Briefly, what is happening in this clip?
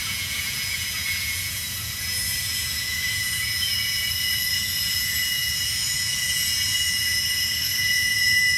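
Freight car wheels squealing as a train loaded with rail rounds a curve. Several high, steady squeals come and go and overlap over the low rumble of the rolling cars.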